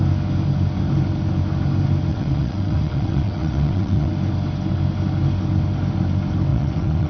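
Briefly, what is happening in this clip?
Miele Novotronic W715 front-loading washing machine in a rinse, its drum motor running with a steady hum as the wet duvet load turns in the water.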